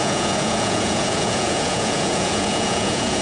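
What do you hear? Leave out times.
Jet engines of a departing Boeing airliner at takeoff thrust.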